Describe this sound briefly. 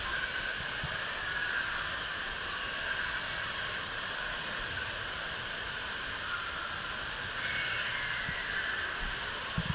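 Steady rushing din of an indoor waterpark hall: running and splashing water, with faint indistinct voices in the wash.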